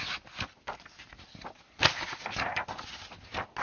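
Pages of a large hardback book being turned by hand, the paper swishing and rustling in several quick bursts.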